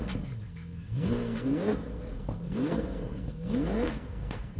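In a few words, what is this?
car engine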